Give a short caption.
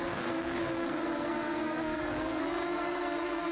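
Electric motors and propellers of a 200 mm FPV quadcopter, recorded by its onboard Mobius camera: a loud, steady multi-toned whine that wavers slightly in pitch with throttle.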